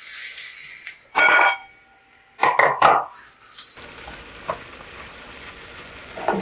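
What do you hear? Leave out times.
Shrimp shells sizzling in hot grapeseed oil in a stainless steel skillet.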